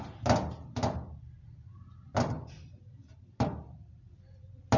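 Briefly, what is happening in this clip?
A run of heavy percussive thumps, each with a short ringing decay, over a low steady hum.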